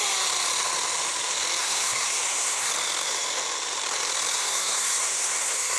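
Cordless 36 V mini chainsaw starting up and cutting steadily into a live tree trunk, its pitch dipping briefly just after it starts.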